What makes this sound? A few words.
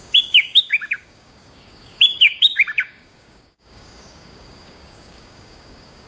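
bulbul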